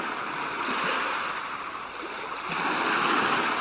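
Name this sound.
noise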